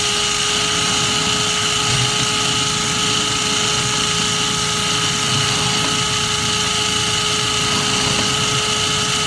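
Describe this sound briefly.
Power drill running at a steady speed with a high whine, spinning a rotary brush on a flexible rod to clear lint from a dryer vent duct.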